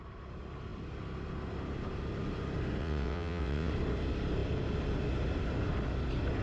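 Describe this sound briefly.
Quad (ATV) engine running steadily under way, with riding noise.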